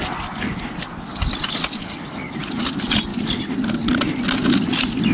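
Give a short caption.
Scattered light clicks and scrapes of hand work cleaning oily deposits off engine parts, with birds chirping in the background.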